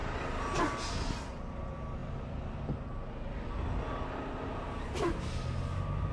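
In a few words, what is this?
semi truck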